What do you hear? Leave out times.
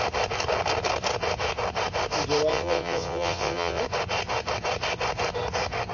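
SBox ghost scanner (spirit box) sweeping up the FM band.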